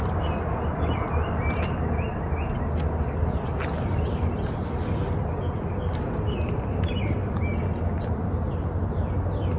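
Outdoor ambience: a steady low background hum with faint small birds chirping on and off, and a quick run of short falling chirps near the end.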